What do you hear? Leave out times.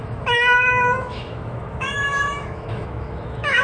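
Mother cat meowing over and over, calling her kittens.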